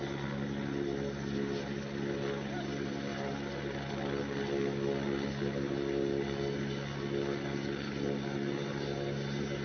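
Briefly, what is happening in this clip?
Helicopter at a mountain helipad: a steady engine whine with rotor noise.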